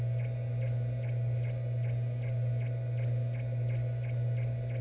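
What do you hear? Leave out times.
3D printer running, with a steady whine from its motors.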